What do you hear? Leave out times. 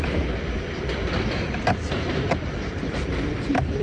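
R68 subway car running along the track: a steady low rumble of wheels and motors, broken by irregular sharp clicks as the wheels pass over rail joints, heard from inside the car.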